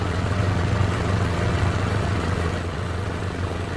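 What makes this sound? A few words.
engine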